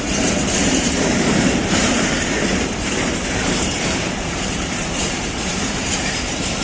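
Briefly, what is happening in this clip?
A freight train of tank wagons rolling past at speed, wheels clattering on the rails in a continuous rumble with scattered clicks.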